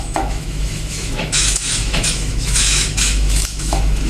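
Scissors snipping repeatedly through folded paper, cutting it into strips, the snips coming in short runs, over a steady low hum.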